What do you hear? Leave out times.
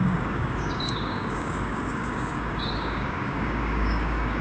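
Small birds chirping and singing on and off, faint, over a steady background hiss.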